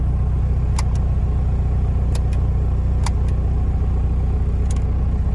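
Volkswagen Rabbit pickup's engine idling steadily, heard from inside the cab, with several light clicks over it. It starts and cuts off abruptly.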